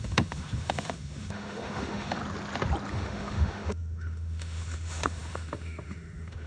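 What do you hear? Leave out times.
Kayak out on the water: a low steady hum with water noise and scattered knocks against the hull.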